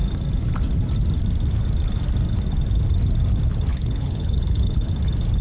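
Wind buffeting the microphone on the open deck of a sailboat under way, a steady low rumble, with a thin steady high-pitched tone over it.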